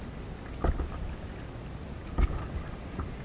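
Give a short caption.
Paddling an Itiwit x500 inflatable kayak.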